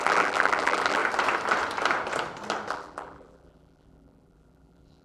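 Audience applauding, the clapping dying away about three seconds in and leaving near silence with a faint steady tone.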